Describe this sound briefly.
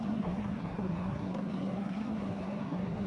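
Motorcycle engine running loud and steady at constant revs as the bike circles the vertical wall of a wooden wall-of-death drum.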